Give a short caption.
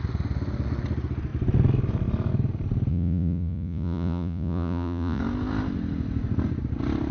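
Motocross dirt bike engine revving hard over gravel and mud.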